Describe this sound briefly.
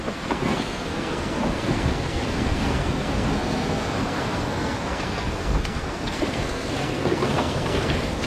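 Choppy sea surf splashing and sloshing around a jet ski, with wind buffeting the microphone.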